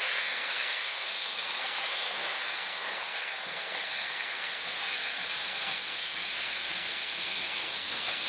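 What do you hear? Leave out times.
Steam locomotive letting off steam.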